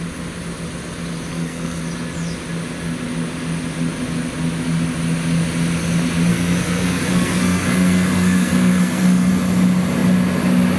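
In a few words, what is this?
diesel train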